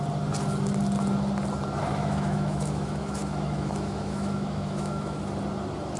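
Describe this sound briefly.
Diesel locomotive engine running steadily at a low, even pitch.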